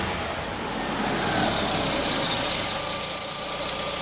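Hyundai i10 hatchback rolling up the driveway and slowing to a stop, with a high squeal in the middle as it slows.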